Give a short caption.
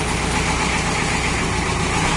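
An engine idling with a steady, even low drone.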